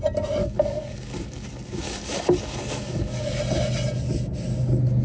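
Paper towel rubbing and scrubbing around the inside of an empty metal pot, wiping it clean, with a few small clicks and one sharp clink of the pot about two seconds in.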